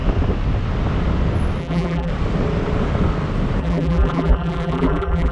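Steady rumble of a motorcycle under way, its engine mixed with wind noise on the microphone and the sound of surrounding traffic. From about halfway through, a faint engine tone rises slowly in pitch.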